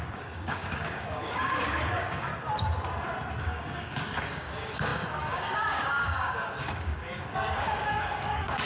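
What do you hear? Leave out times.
Volleyballs being passed and hit, with irregular sharp slaps of balls on forearms and hands and thuds of balls bouncing on a hardwood gym floor, over the constant chatter of many players' voices echoing in a large gym.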